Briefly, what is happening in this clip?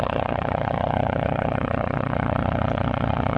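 Eurocopter EC155 (Airbus H155) helicopter coming in to land, its rotors and twin turbines growing louder as it closes in to a low hover.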